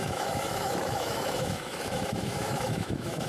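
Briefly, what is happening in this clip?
CZEM Drill One electric enduro bike being ridden off-road. The motor's whine rises and falls in pitch as speed changes, over a steady rush of noise.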